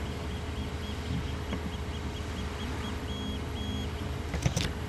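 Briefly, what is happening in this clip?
Steady background hum and hiss of a room, with faint high-pitched beeps going on and off in an irregular pattern of short and long tones.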